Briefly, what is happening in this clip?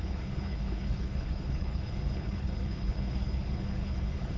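Cabin noise of a Fokker 100 on the ground at low power: a steady low rumble from its rear-mounted Rolls-Royce Tay turbofans with a thin, steady high whine over it.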